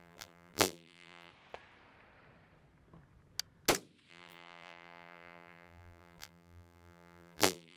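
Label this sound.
rifle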